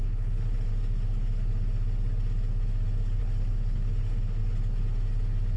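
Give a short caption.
Steady low drone of a tractor engine heard from inside its cab, running alongside a Claas Tucano combine harvester that is unloading grain.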